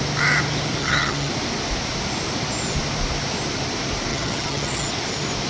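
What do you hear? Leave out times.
Crows cawing.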